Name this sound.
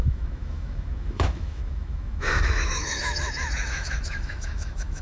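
cat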